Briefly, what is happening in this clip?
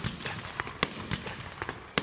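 Consumer battery firework (cake) firing shot after shot.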